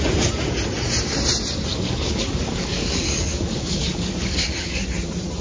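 Puffing Billy narrow-gauge steam train running over a timber trestle bridge and moving away: a rumble with irregular clattering knocks, fading gradually as it goes.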